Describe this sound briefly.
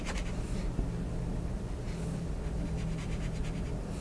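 Water brush rubbing in short strokes across coloring-book paper, wetting and blending watercolor pencil colour.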